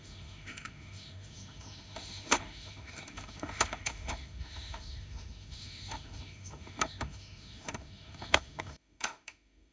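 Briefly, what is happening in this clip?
Outdoor ambience: small birds chirping over a steady low rumble, with scattered sharp taps.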